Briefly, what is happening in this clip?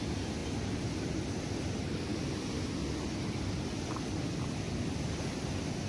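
Rushing white-water rapids of a fast mountain river.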